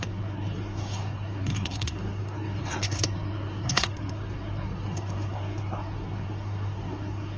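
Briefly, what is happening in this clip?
Steady low mechanical hum, like a fan or pump.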